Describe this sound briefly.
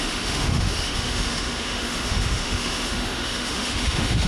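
Brazing torch flame hissing steadily as it heats and brazes copper joints on a rooftop unit's coil to seal a refrigerant leak, over a steady low rumble.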